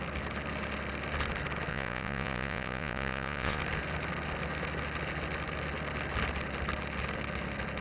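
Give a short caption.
Motorcycle engine running steadily while riding, heard from the bike itself, under a steady rushing noise.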